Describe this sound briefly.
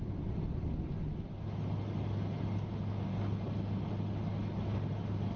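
Steady low rumble of a Boeing 777 heard from inside the cabin as the airliner taxis on the ground, engines and rolling noise blended.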